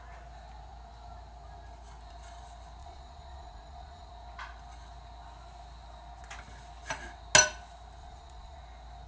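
A few light clicks and knocks as a ceramic plate of grated cheese is handled while the cheese is sprinkled over a pizza by hand. The loudest is a sharp clink about seven seconds in. A faint steady hum runs underneath.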